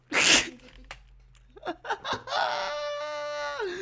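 A person's voice: a sudden loud, sneeze-like burst of breath about half a second in, then a few short vocal sounds and one long held vocal sound at a steady pitch that drops at its end.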